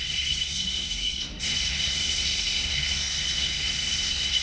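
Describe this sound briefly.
Steady high-pitched drone of a rainforest cicada and insect chorus, with constant whining tones riding on a dense hiss.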